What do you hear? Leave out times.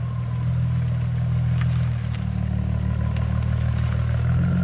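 Straight-piped Audi A4 exhaust recorded at the tailpipe on a run down the road.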